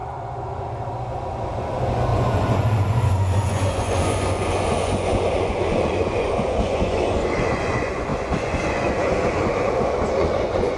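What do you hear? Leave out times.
A passenger train passing close by on the adjacent track.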